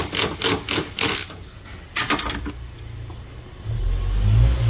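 A hand ratchet on a 10 mm socket clicks in quick, even strokes, about four a second, while it loosens the nut on a car battery's ground terminal, then clicks twice more a little after two seconds. Near the end a loud low rumble rises and fades.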